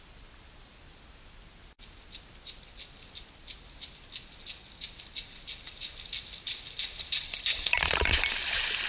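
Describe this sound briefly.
A runner's feet splashing through ankle-deep floodwater on a trail.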